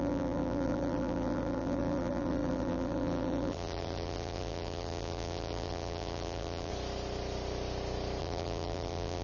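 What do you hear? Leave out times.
Engine-driven pressure washer running steadily while its lance blasts water against the steel hull of a narrowboat, a steady engine hum under the hiss of the spray.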